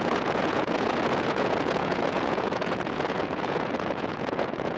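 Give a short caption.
Loud, steady wind rush on the camera's microphone while riding a Honda ST1300 touring motorcycle at road speed, mixed with the bike's running noise.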